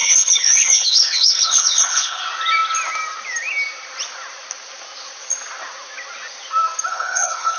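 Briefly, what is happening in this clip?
Several songbirds singing and chirping together.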